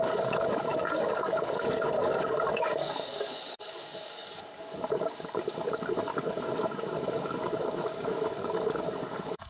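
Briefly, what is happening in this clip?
Scuba diver breathing through a regulator underwater.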